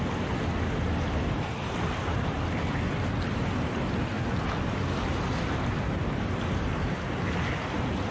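Small river waves washing onto a sandy shore, with wind noise on the microphone; a steady wash with no distinct events.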